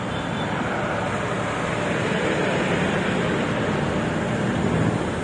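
Road traffic: a motor vehicle's engine and tire noise swelling as it passes close by, then easing off.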